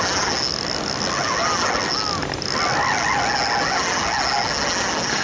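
Steady high-pitched insect drone with faint bird calls, a few wavering chirps from about one and a half to four and a half seconds in.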